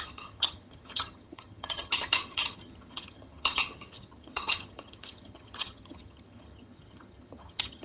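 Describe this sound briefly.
Close-miked eating sounds of a person chewing and biting fried beef and rice.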